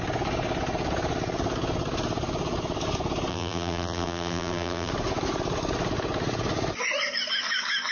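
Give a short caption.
Plastic children's toy push mower rattling and clicking fast and steadily as a German shepherd pushes it over grass.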